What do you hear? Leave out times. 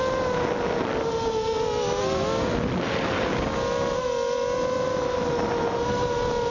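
Mini racing quadcopter's four 2208 2000kv brushless motors and propellers whining in flight, several close tones beating against each other.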